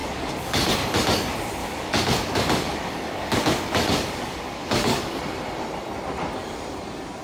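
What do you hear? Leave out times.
Container freight wagons passing at speed, their wheels clattering over rail joints in evenly spaced groups of sharp clicks above a steady rolling rumble.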